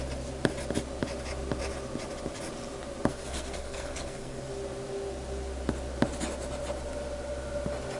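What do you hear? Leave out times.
Soft-lead pencil writing on paper: quiet scratching strokes with frequent small ticks as the lead meets the page.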